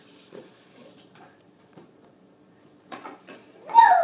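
Balloons being batted by hand: a soft rustling hiss at first, then a few light taps about three seconds in, ending on a short falling vocal cry.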